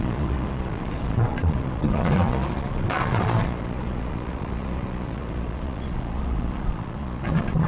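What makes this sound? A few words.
road traffic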